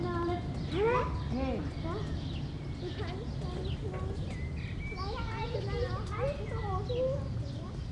Molsberg, Westerwald - kleiner Spielplatz / little playground
21.05.2009 Molsberg, Dorf mit Schloss im Westerwald, Feiertag, Kinder auf dem Spielplatz
little Westerwald village with castle, holiday, children playing
Germany, 21 May